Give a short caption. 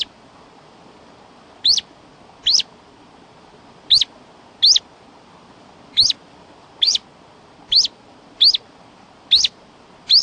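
Black-throated saltator (bico-de-pimenta) singing.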